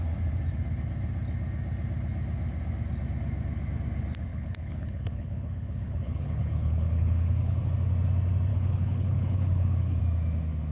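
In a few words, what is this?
truck engine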